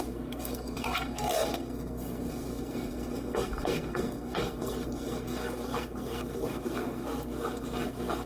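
A spoon scraping thick condensed soup out of a can over a pan, with several clinks and taps in the first couple of seconds, then a wooden spatula stirring a thick cream sauce in the pan. A steady low hum runs underneath.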